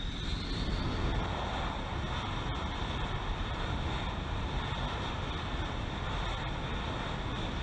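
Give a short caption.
F/A-18F Super Hornet's twin jet engines running at high power on a carrier catapult during final checks.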